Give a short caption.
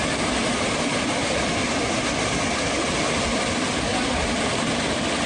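Waterfall's water falling and rushing as a steady, even roar of noise.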